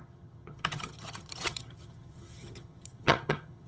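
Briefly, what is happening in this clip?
A deck of tarot cards being shuffled by hand, with short stretches of rustling card noise and a handful of sharp taps as the cards and deck are knocked against the table.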